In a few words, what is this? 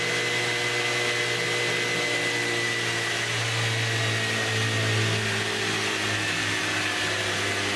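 belt grinder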